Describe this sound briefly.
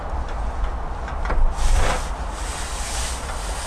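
Scattered light clicks and knocks from an aluminium scaffold tower as workers climb and handle it.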